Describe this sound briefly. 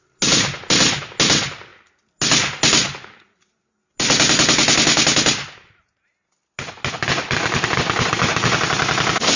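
Automatic rifle fire at close range: a long run of rapid shots.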